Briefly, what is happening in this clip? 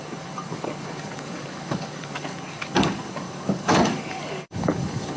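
A handful of separate clunks and clicks from a Toyota car's hood release lever and front hood latch being worked and the hood being raised, with a brief scrape.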